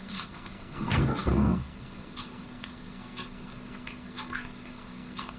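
Two dull knocks about half a second apart, a second in, with faint scattered small clicks before and after them: handling noise.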